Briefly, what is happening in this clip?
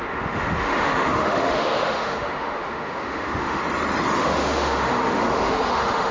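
Cars passing on a street one after another, each swelling and fading as it goes by, with a few brief low thumps between them.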